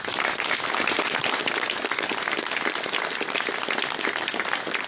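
Audience applauding: many hands clapping, starting suddenly and slowly thinning out.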